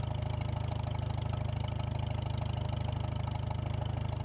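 A 1951 Farmall H tractor's four-cylinder gasoline engine running steadily, with an even, rapid exhaust beat from its upright muffler.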